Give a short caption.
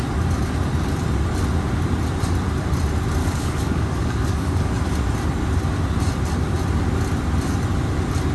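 Steady cabin noise inside a CRJ-900 regional jet on final approach: a loud, even low rumble of airflow and engines, with a faint steady hum above it.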